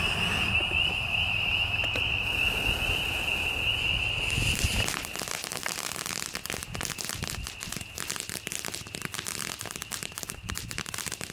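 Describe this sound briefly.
Consumer firework fountain (Rizer 'Fantasy' colour-changing fountain) firing.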